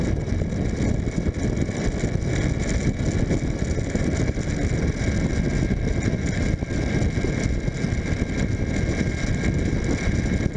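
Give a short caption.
A 2004 Suzuki GSF600 Bandit's inline-four engine running steadily at road speed, under a heavy rush of wind on a camera mounted on the bike.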